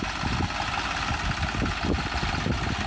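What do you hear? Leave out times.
Modified New Holland 3630 tractor's diesel engine idling, its fuel pump opened up for more power. Irregular low thumps run through it.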